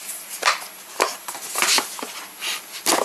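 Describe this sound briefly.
Cardboard goggle box being handled and opened: a series of light taps and knocks.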